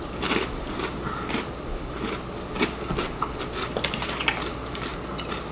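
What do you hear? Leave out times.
A person crunching and chewing mouthfuls of Apple Cinnamon Cheerios, with a metal spoon clinking and scraping in a plastic bowl in irregular, scattered clicks.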